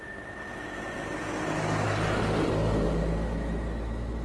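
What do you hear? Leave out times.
Road traffic going past: vehicles swelling and fading by in turn.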